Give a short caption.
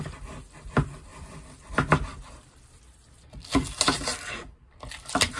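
Meat in sauce simmering and sizzling in a frying pan as it reduces, stirred with chopsticks.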